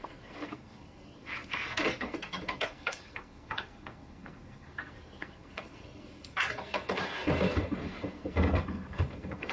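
Handling noise from a Janome HD9 sewing machine: a few light clicks and knocks as its power lead is plugged back in, then, from about six seconds in, a run of louder knocks and thumps as the machine is shifted back into its sewing table.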